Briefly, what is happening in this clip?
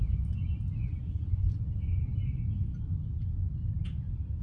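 Birds chirping over a steady low outdoor rumble.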